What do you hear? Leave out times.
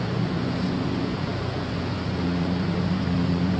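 Odakyu electric commuter train standing at the platform, its on-board equipment giving a steady hum of several low tones over a general rumble.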